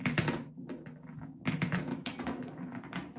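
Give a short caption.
A marble rolling along the carved grooves and through the tunnels of wooden Cuboro blocks. A steady rolling rumble is broken by many sharp clacks as the marble drops through holes and knocks against the wood.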